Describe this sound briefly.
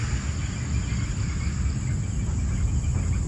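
Evening insect chorus: crickets and other insects keep up a steady high, thin drone over a low steady rumble.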